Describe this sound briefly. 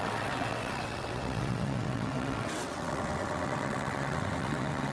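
Scania V8 diesel truck engines running and driving by, the sound swelling and easing several times.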